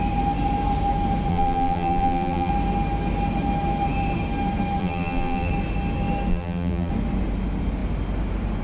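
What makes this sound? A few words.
metro train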